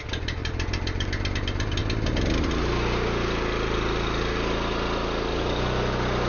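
A BCS walk-behind tractor's single-cylinder Honda four-stroke engine is pull-started and catches. It fires in quick, uneven pulses for about two seconds, peaks at its loudest, then settles into a steady run.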